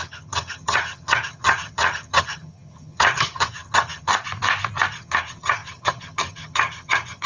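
Kitchen knife chopping ginger on a wooden cutting board to mince it: quick, even strokes about three a second, with a short pause about two and a half seconds in.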